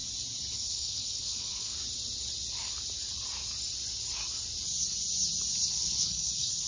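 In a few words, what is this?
insects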